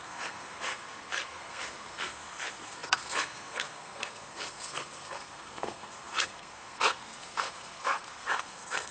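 Bulldog-type dog (Brabanter bullebijter) panting hard from exertion, quick rhythmic breaths about twice a second.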